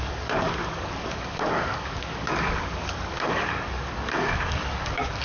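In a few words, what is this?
knife chopping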